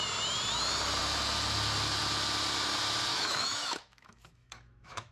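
Power drill boring a roughly 3/8-inch hole through a plastic dashboard trim piece, running at steady speed for about four seconds, then stopping suddenly. A few light clicks and knocks follow.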